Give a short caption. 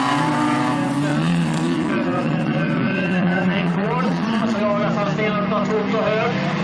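Several bilcross race cars' engines revving hard as they race past, their notes climbing and dropping over and over as the drivers accelerate and lift through the corners.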